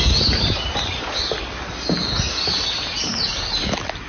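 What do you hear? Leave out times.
Outdoor ambience: a steady chorus of high chirping from the surrounding trees, with faint footsteps and a low rumble underneath.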